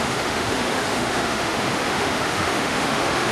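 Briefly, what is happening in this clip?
Rain falling on a corrugated metal roof.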